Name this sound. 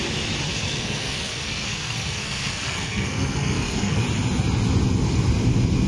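jet aircraft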